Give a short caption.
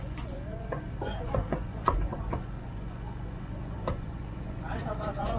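Meat cleaver chopping roast duck on a thick round wooden chopping block.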